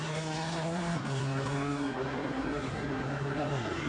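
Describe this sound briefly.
Mercedes-AMG GT3 race cars' naturally aspirated V8 engines passing at racing speed over several passes. The engine note climbs through upshifts and drops in runs of downshifts.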